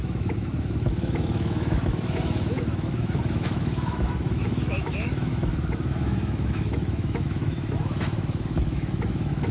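Motorcycle engine idling, a steady low rumble with a fast even pulse.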